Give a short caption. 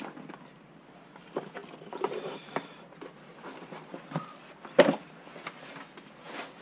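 Handling noise on a workbench: scattered clicks, knocks and rustling as small items and cardboard boxes are moved and put down.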